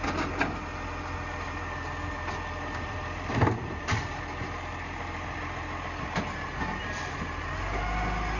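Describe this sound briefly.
Side-loading garbage truck working: its engine runs under load with sharp clanks and a sliding whine from the bin-lifting arm.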